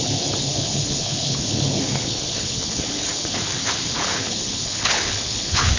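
Footsteps on a sandy, muddy riverbank, a few at first and more frequent toward the end, over a steady high hiss.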